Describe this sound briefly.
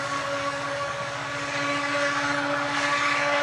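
Diesel passenger locomotives running.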